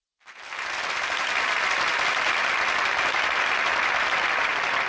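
Crowd applauding, fading in about half a second in and building gradually.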